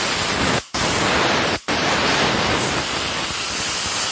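Compressed-air blow gun hissing as it blows dust off a wooden tabletop, in three blasts: two short ones separated by brief breaks, then a longer steady one.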